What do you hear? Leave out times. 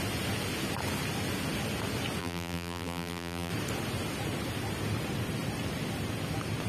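Steady rushing of a flowing river.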